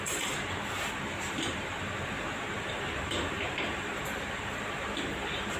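Metal clicks and clinks from a rod working the lid nuts of a stainless steel vertical autoclave as they are tightened, a handful of irregular ticks over steady background noise.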